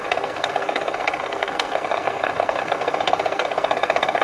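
Kia engine running with a fast, even knocking tick and sharper clicks every half second or so, picked up at the water pump. The mechanics trace the noise to the water pump and blame its bearing.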